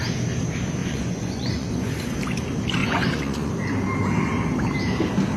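Water moving and lapping, a low steady wash, with faint short high chirps scattered through it and a brief, louder high call right at the start.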